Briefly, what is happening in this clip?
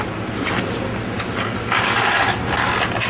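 A small plastic Certs mint box being handled and pushed open.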